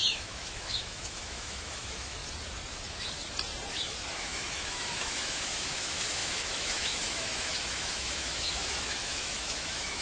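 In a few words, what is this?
ambient soundtrack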